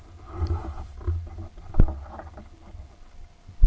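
Handling noise from a camera mounted on a weapon while the hunter moves through undergrowth: a low rumble with light scuffing and rustling, and two sharp knocks, the louder about two seconds in and a second near the end.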